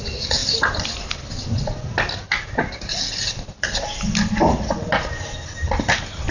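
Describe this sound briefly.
Stiff card paper rustling and crackling as it is bent along its scored fold lines, with scattered light clicks and taps on a hard board.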